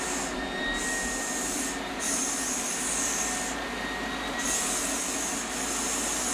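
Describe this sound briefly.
HVLP turbine paint sprayer running steadily under the hiss of the air-fed spray gun, with the hiss cutting out briefly a few times as the trigger is let off.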